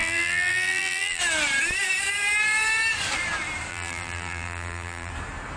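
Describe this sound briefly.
RC car's motor whining at speed.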